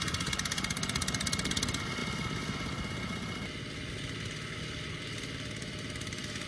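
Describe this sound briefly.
Two-wheel walking tractor's single-cylinder diesel engine running steadily under load as it pulls a loaded rice trailer through mud.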